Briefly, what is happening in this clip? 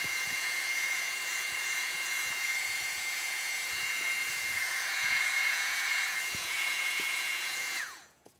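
Handheld hair dryer running, a steady rush of air with a steady whine.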